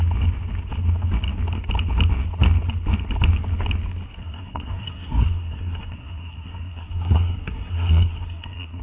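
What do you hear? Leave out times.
Mountain bike descending a rough dirt trail at speed: a steady rumble of wind on the bike-mounted camera's microphone, with the bike's rattle and sharp knocks and clicks as it jolts over the ground.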